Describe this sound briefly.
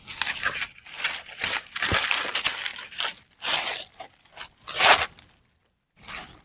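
Dry fallen leaves crunching and rustling in irregular bursts, with short silent gaps between them.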